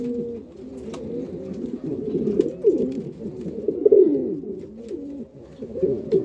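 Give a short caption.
Several male Rafeño pigeons cooing without pause, their low coos overlapping.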